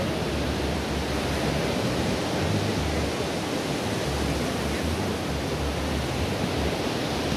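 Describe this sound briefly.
Steady, even rush of ocean surf on a sandy beach, with wind buffeting the microphone in an uneven low rumble.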